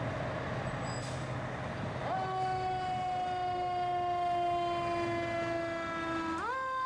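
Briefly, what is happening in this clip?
Fire engines' diesel engines idling steadily, with several short sharp sounds over the top.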